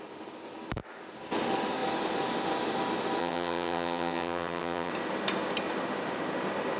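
Steady hum and hiss of TIG welding equipment left running after the AC arc has stopped, with a single sharp click about half a second in. The steady noise gets clearly louder about a second in.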